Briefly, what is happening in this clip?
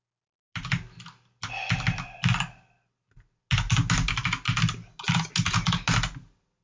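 Typing on a computer keyboard: several quick bursts of keystrokes separated by short pauses.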